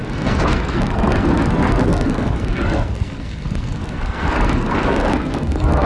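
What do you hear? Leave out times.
Wind buffeting the microphone of a camera moving along a street.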